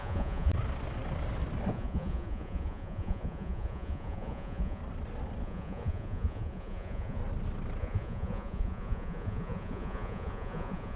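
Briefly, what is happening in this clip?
Strong wind buffeting the microphone: a loud, uneven low rumble that holds steady throughout.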